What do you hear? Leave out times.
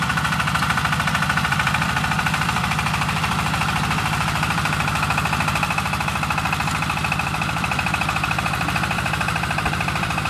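Single-cylinder diesel engine of a 12–22 hp walking tractor running steadily under load with a rapid, even chug, driving its rotary tiller through the soil.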